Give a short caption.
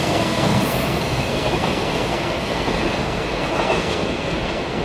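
Freight train hauled by an EF210 electric locomotive passing through a station: a steady rumble and clatter of wagon wheels over the rail joints.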